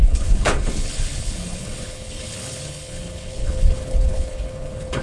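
Whole chickens sizzling on a charcoal grill as they are turned with a metal spatula, with two brief scrapes, one about half a second in and one near the end, over a low rumble.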